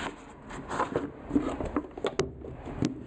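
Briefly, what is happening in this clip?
Knit sneakers being handled on cardboard shoe boxes: irregular rustling and scraping, with three sharp clicks scattered through.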